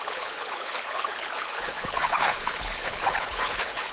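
Shallow stream running over rocks in a steady rush, with a few short, higher sounds a little past halfway.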